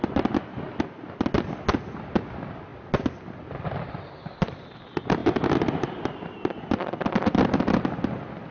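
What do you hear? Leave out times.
Fireworks finale: a dense, continuous barrage of aerial shells launching and bursting, bang after bang.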